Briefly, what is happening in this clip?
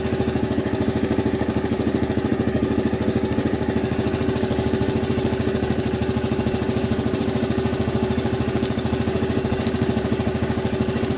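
Yamaha Grizzly ATV's single-cylinder engine running.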